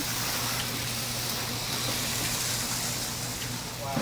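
Several HO-scale slot cars racing around a multi-lane track, giving a steady high whirring hiss from their small electric motors and pickups running along the track.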